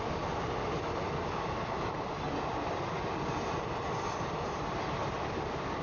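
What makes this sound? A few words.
train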